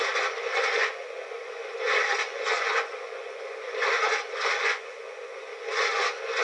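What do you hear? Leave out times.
Train wheels clacking over rail joints as a rake of coaches rolls slowly past.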